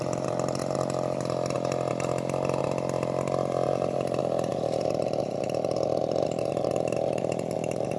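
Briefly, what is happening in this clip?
STIHL two-stroke chainsaw running steadily at high revs, cutting into the base of a tree trunk.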